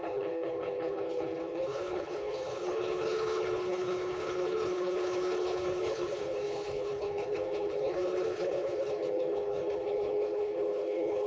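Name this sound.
steam locomotive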